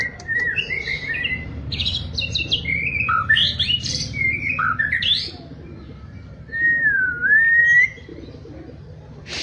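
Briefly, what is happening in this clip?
White-rumped shama singing: a varied run of clear whistled notes and glides, sharp chips and a fast ticking trill.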